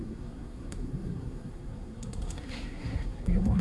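A single click about a second in, then a quick run of a few computer keystrokes past the middle as a number is typed in.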